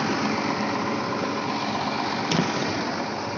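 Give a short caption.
Combine harvester running while it harvests wheat: a steady, dense din of engine and threshing machinery.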